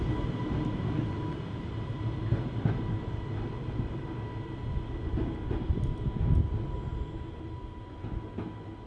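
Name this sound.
train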